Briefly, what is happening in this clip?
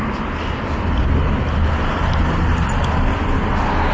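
Outdoor street ambience: traffic running steadily under a low, even rumble.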